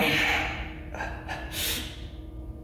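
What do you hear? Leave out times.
A man's heavy, forceful breathing under exertion: a dozen or so sharp gusts of breath through the nose and mouth as he strains through heavy dumbbell curls.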